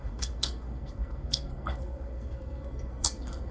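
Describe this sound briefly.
Close-miked eating sounds from two people chewing fried chicken wings.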